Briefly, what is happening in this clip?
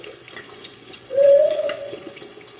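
Eggs frying and sizzling in oil in a granite-coated frying pan under a steel lid.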